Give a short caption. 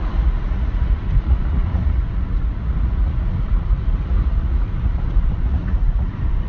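Steady road and wind noise inside a moving car, a heavy low rumble under a hiss.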